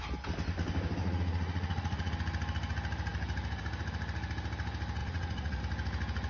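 Honda Foreman Rubicon 500 ATV's single-cylinder four-stroke engine idling steadily with even exhaust pulses, settling in over the first second. Its muffler's loose internal baffle has been welded back in, so it runs without the exhaust rattle.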